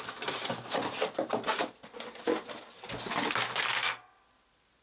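Cardboard shipping box being opened by hand: flaps pulled and cardboard rustling, with quick clicks and knocks. The sound cuts off about four seconds in.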